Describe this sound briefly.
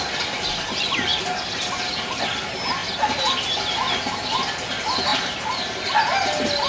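White-breasted waterhen calling.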